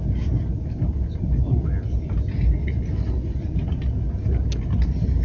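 Passenger train carriage heard from inside while running: a steady low rumble of wheels on the rails, with a few short clicks and rattles, one sharper click about four and a half seconds in.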